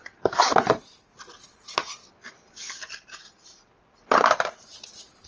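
Cardboard and paper packaging being handled: the inner card and a folded paper manual are lifted out of a mouse's cardboard box. Short scrapes, rustles and taps come with gaps between them, with a sharp tick about one and a half seconds in and the loudest rustle about four seconds in.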